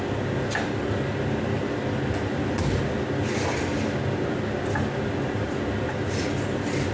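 A single sharp knock on the wooden display cabinet about two and a half seconds in, with a couple of faint clicks before and after, as hands press a self-adhesive LED strip into place; a steady low hum runs underneath.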